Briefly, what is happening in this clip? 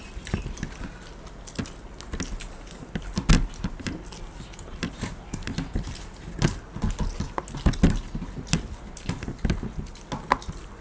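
Close-miked eating sounds: people chewing mouthfuls of chicken biryani with their mouths near a table microphone, and fingers picking the last rice grains off plates. Irregular small clicks and scrapes, with a few louder knocks.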